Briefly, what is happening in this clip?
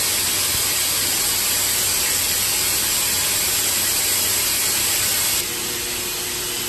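Steady hiss of cold cryogen vapour venting from frosted lines during a dilution-refrigerator cool-down.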